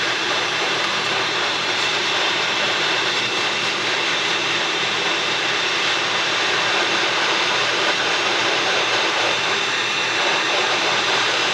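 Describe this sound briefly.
Hot-air rework station blowing at about 300 °C onto a circuit board to melt the solder holding a charging connector: a steady rushing hiss with a faint, steady high whine.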